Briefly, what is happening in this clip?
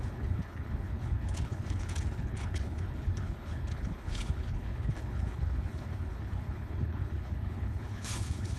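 Steady low rumble of a car heard from inside the cabin.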